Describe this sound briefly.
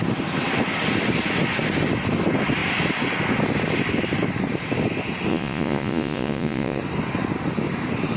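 Cambodia Angkor Air twin-engine jet airliner coming in to land, its turbofan engines giving a steady, continuous noise as it descends on final approach and reaches the runway.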